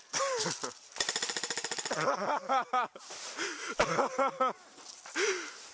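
An airsoft gun firing a rapid full-auto burst lasting about a second. It is followed by several short, loud cries from a player who is being hit.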